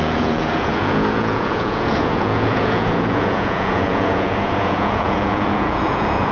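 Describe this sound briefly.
Busy city street traffic: a steady wash of cars and buses passing.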